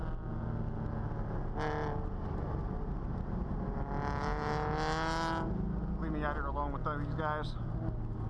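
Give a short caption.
C5 Corvette's 5.7-litre V8 heard from inside the cabin while lapping a track, revs climbing under acceleration and falling away on lifts and braking, over and over.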